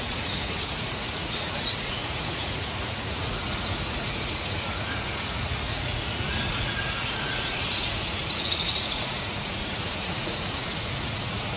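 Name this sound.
bird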